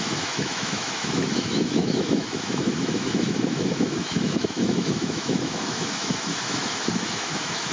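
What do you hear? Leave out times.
Wind buffeting the microphone in gusts, a low rumble that swells and eases several times.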